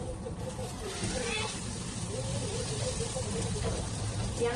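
Tortillas frying in hot oil in a pan, a steady sizzle that grows louder about one and a half seconds in, with faint voices underneath.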